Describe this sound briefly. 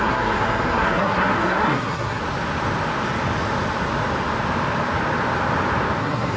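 Car driving on an open road: steady tyre and wind noise.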